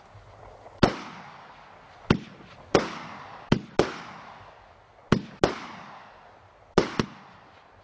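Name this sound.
firework cake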